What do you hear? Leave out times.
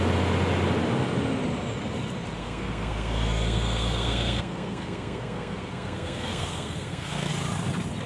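Truck engine running and tyre/road noise, heard from inside the cab while driving. The engine note shifts a few times.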